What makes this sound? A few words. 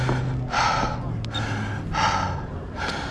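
breathing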